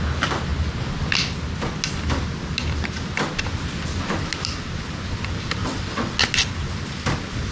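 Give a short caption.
Irregular sharp clicks and taps of plastic and metal as a fuel tank sender assembly is handled and worked at with a screwdriver, about a dozen in all.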